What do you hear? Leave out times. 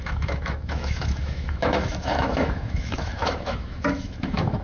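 Scattered light taps, clicks and foil crinkling from handling food on a sheet of aluminium foil: a spoon drizzling oil, fish fillets being laid down and peppers cut on a metal tray, over a low steady hum.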